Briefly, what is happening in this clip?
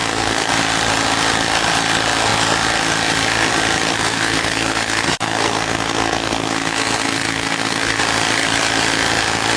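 Milwaukee M18 Fuel half-inch Stubby impact wrench hammering steadily under heavy load as it drives a 10-inch lag screw into dense wood.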